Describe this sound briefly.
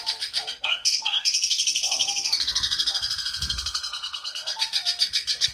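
Long-tailed shrike (cendet) singing a fast, buzzy chatter copied from tree sparrows.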